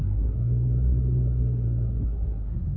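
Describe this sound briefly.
Road noise inside a moving car on a wet road: a steady low rumble of tyres and engine.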